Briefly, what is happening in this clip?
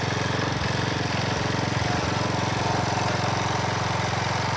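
Small engine of a front-tine garden tiller running steadily under load as its tines churn sandy soil.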